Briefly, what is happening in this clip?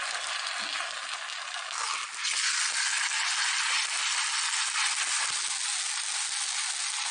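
Potato pancakes frying in oil on a griddle pan over a portable gas stove.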